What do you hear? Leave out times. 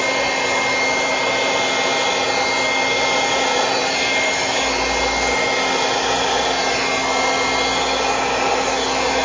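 Handheld electric blower running steadily, blowing air across wet acrylic paint to push the pour out to the edge of the canvas.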